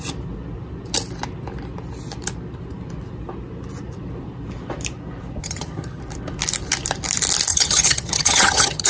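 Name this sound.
card pack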